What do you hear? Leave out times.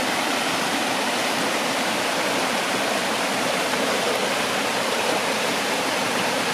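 Forest stream, water rushing steadily with an even, unbroken sound.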